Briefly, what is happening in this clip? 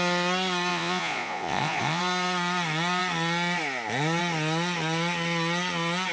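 Two-stroke chainsaw ripping lengthwise through a suren log under load.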